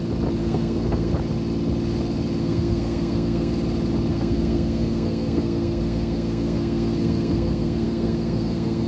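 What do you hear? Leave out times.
Motorboat engine running steadily at cruising speed, with water rushing and splashing along the hull.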